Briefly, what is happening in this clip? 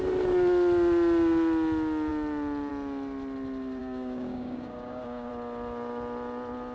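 Kawasaki ZX-6R 636's inline-four engine heard from the rider's seat.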